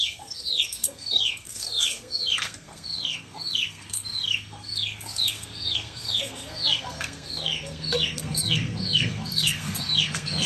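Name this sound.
chick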